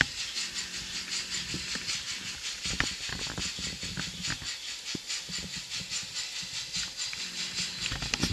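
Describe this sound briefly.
Sound-decoder chuffing of an N-scale model steam locomotive: a steady, rhythmic hissing exhaust beat.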